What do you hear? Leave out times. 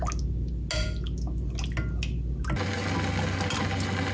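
Doenjang jjigae (Korean soybean-paste stew) bubbling in a small clay pot while spoons stir it and scrape in paste and vegetables, with many short, sharp clinks of utensils against the pot and plate.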